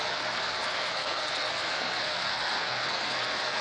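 Steady hiss of water jets spraying onto an aircraft fire-training mock-up.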